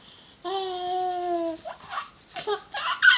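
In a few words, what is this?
baby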